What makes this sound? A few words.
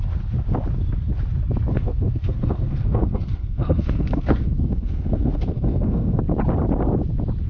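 wind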